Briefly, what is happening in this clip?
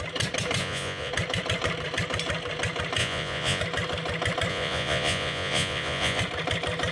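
New Chief single-cylinder diesel 'Peter' engine being started.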